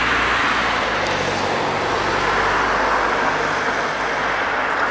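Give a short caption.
A vehicle driving past.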